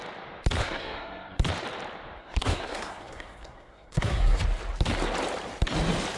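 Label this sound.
rifle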